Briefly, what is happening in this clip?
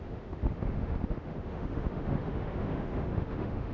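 Wind buffeting the microphone: a steady, fluttering low rumble.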